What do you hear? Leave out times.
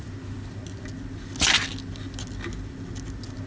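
Hands working macrame cord while tying knots: soft rustles and small scratchy ticks, with a few sharp clicks.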